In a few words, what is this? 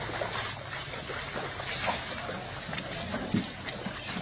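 water splashing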